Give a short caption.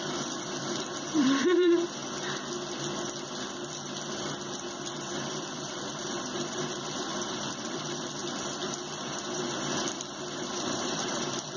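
Thin stream of water from a bathroom faucet running steadily into the sink.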